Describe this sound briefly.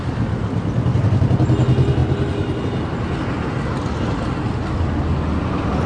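Busy street traffic: engines and tyres rumbling steadily as vehicles pass.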